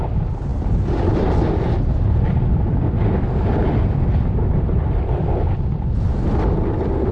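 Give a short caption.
Wind buffeting the microphone during a fast downhill slide on a groomed ski run.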